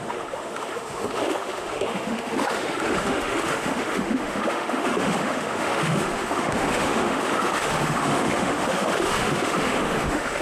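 Shallow river water rushing and splashing around legs wading through a riffle, with short splashes scattered throughout.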